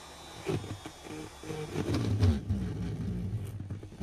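Handheld electric straight grinder (rotary tool) turned down to speed setting 2. A click, then the motor's pitch slides down and settles into a lower, steady run.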